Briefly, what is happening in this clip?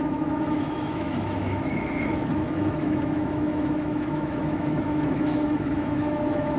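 Cab interior of a Rhaetian Railway Ge 6/6 II electric locomotive running with a freight train: a steady droning hum with a few constant tones from the locomotive, over the rumble of the wheels on the rails.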